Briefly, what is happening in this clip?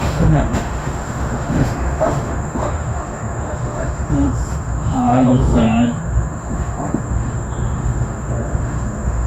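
A steady, unbroken high-pitched insect drone, with faint distant voices now and then.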